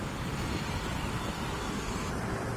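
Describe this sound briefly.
Road traffic on a wide street: cars and trucks passing with a steady rush of engines and tyres.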